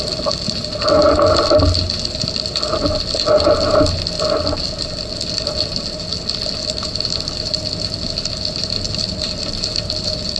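Water noise as picked up by a submerged camera, with two brief louder gushing swells about half a second in and about three and a half seconds in.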